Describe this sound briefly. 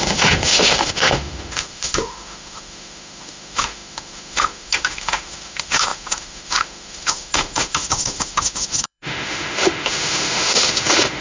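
Hands squeezing and poking thick slime, making irregular sticky crackles and pops as trapped air bursts.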